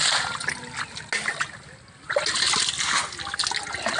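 Shallow muddy water splashing and trickling as someone wades through it and scoops with the hands, in irregular bursts with a short lull near the middle. There is one sharp knock about a second in.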